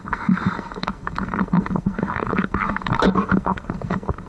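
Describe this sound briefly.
Seawater splashing and gurgling around a camera bobbing at the surface, with irregular slaps and bubbling as it dips in and out of the water. A faint steady low hum runs underneath.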